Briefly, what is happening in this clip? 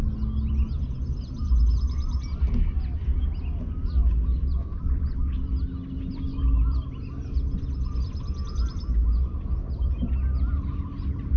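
Wild birds chirping and calling.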